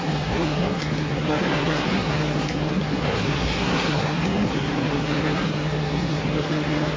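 A small sailboat's inboard engine runs steadily at high revs, pushing into a strong headwind and choppy seas. Wind buffets the microphone and waves rush and splash along the bow, surging louder about three and a half seconds in.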